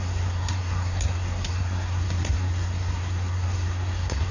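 About eight light, sparse computer-mouse clicks, unevenly spaced, over a faint steady low hum.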